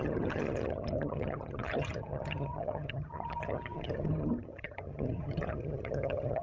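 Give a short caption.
Water gurgling and bubbling as heard by a submerged camera, muffled, with a steady rush and many small clicks and knocks of water and bubbles against the housing.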